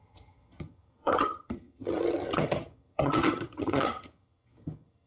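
Hard plastic knocks and clatter, with a short scraping rub between them, as a food processor's clear plastic bowl is handled and set back onto its motor base.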